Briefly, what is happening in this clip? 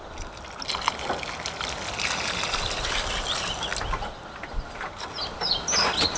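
Water trickling from a plastic watering can's spout onto loose soil in a seed furrow, a soft steady pour.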